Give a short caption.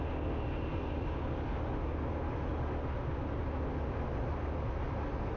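Steady rumble of a moving vehicle, with wind noise on the microphone and no break or change in level.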